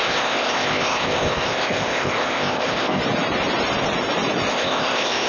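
Wind blowing through bare, leafless winter trees, a steady rushing noise.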